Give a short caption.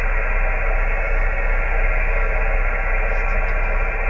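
Amateur HF radio receiver tuned to the 20-metre band, giving a steady hiss of band static through its speaker with no stations coming through: the band is dead.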